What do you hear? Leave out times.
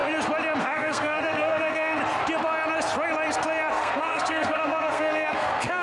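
A racecourse crowd yelling and cheering as the horses run to the finish: many voices at once, some long held shouts, with scattered sharp claps or clicks.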